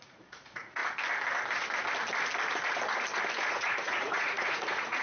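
Audience applauding: a few scattered claps at first, then full, steady applause from about a second in.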